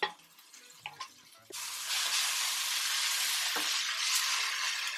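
A spatula knocks a few times against the kadai. Then, from just under two seconds in, puréed mustard greens sizzle with a steady hiss as they are stirred into hot oil with frying garlic, onion and chillies.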